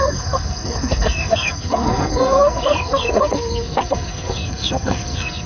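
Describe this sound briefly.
A flock of young chickens clucking, over a continuous run of high, falling peeps.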